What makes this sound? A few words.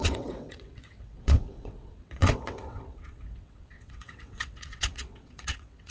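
plastic toy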